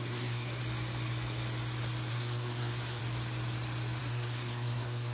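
Honey garlic sauce simmering around shrimp, salmon and broccoli in a frying pan, a steady bubbling over a constant low hum.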